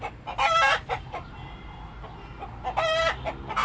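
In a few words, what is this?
chicken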